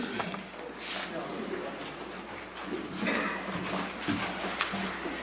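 Handling noise picked up by a lectern microphone: scattered knocks and rustles from books and footsteps at the pulpit, over a faint room hush.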